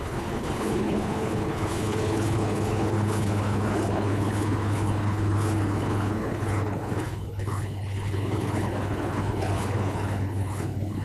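A steady low motor drone, like a vehicle engine running nearby, swelling for the first half and then easing somewhat.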